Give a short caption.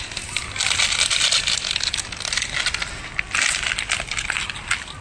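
Macaques picking through dry, crunchy noodle scraps on the ground.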